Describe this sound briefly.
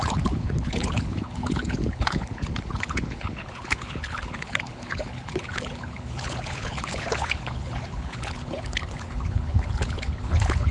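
Small waves lapping and splashing against a rocky lakeshore, an irregular patter of little splashes.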